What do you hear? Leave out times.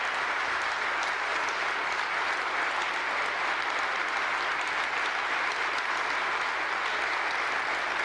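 Large audience applauding, a long standing ovation of dense, steady clapping that holds an even level throughout.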